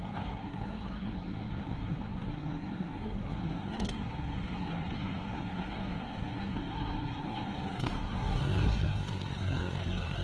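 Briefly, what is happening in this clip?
Diesel engines of a tracked excavator and farm tractors running steadily.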